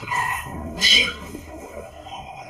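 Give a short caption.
Cats meowing: a few short, high meows.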